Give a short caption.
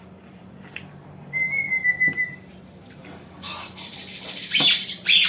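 Caged pet songbird calling.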